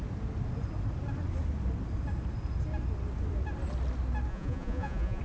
Grote Dobbe, Zoetermeer
Water and bird sounds during sound walk
Zoetermeer, The Netherlands, 13 October 2010, ~17:00